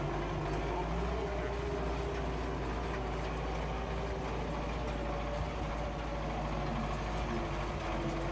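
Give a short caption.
Tractor engine running steadily while pulling a disc harrow, heard from inside the cab.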